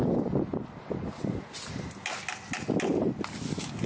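Footsteps and handling noise from a hand-held camera being carried while walking on a concrete path: irregular thumps and rustling, with a few sharp ticks in the second half.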